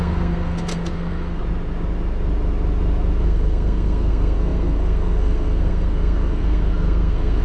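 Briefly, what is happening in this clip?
Scania N250UD bus's 9-litre five-cylinder diesel engine running steadily at idle.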